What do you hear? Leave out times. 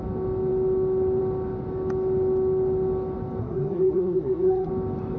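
Airbus A320neo's Pratt & Whitney PW1100G geared turbofan engines at taxi power, heard from inside the cabin over the wing: a steady droning tone over a low rumble.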